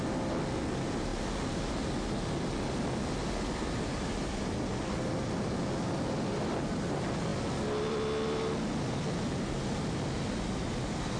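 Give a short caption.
Motorcycle riding at speed with heavy wind rushing over the microphone. The Aprilia Tuono 660's parallel-twin engine rises in pitch as it accelerates hard through the gears several times, with short breaks between the pulls at the shifts.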